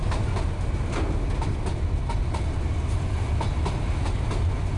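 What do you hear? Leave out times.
Freight train of covered boxcars passing close by, its wheels clicking rapidly over the rail joints above a heavy rumble.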